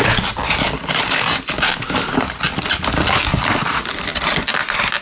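Clear plastic packaging crinkling and crackling in irregular rustles and clicks as a Rubik's Cube is worked out of its box.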